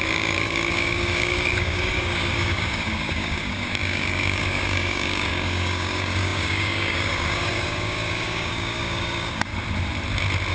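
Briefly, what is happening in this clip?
Stock four-stroke racing kart engines running hard at close range. The pitch dips and climbs again several times as the throttle is lifted and reapplied through the turns.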